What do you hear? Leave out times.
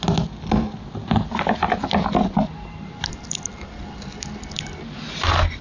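Close-miked food preparation sounds: sugar poured over raspberries, a silicone spatula stirring white chocolate chips and cream in a pan, and a silicone mould handled on a wooden tray.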